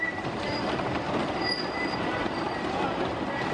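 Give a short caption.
A Philadelphia Toboggan Coasters wooden roller coaster train rolling along its track with a steady rumble and clatter of wheels.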